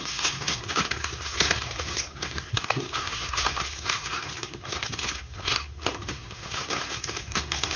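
Small plastic bags of diamond-painting drills crinkling and rustling against the canvas's clear plastic film as they are handled, in irregular crackles throughout, over a faint steady low hum.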